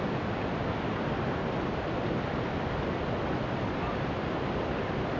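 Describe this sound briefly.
Waterfall's steady rush of falling water, an even roar with no breaks.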